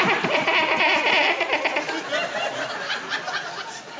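Laughter from several people, loud at first and dying away over about four seconds.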